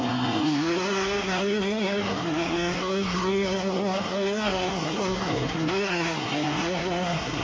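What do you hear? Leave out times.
KTM 150 SX single-cylinder two-stroke motocross engine being ridden hard, its pitch rising and falling over and over with the throttle.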